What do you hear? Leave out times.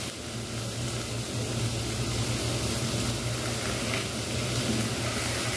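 Fish frying in hot oil in a pan: a steady sizzle with a few brief crackles.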